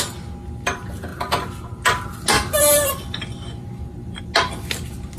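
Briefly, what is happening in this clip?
A few separate sharp metal clicks and taps from a hydraulic shop press and the parts on it as a speedo ring gear is slowly pressed onto a Honda K-series differential and realigned.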